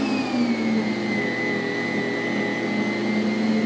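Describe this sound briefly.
Bosch Universal Plus kitchen machine's motor running steadily with a whine, driving the meat grinder's auger to push pasta dough out through a spaghetti die.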